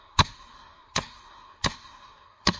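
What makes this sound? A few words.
rifle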